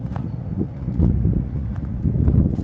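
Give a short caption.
Footsteps over loose soil and mulch: irregular soft thumps over a low, steady rumble.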